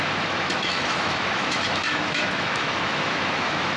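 A steel shovel clinking and knocking against the fire-pit rocks and metal grill grate while a log is shifted in a campfire, the two sharpest knocks about two seconds in. Behind it, the steady rush of a river.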